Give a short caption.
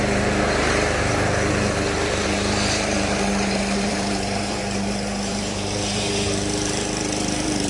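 Walk-behind gas lawn mower running steadily while cutting grass. Its engine note holds one pitch, with the loudness rising and falling gently as the mower moves nearer and farther across the lawn.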